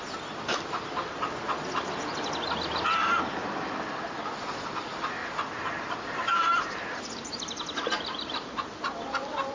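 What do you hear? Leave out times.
Chickens clucking in short calls.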